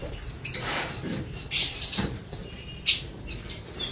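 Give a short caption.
A flock of caged lovebirds chirping in a continuous high chatter.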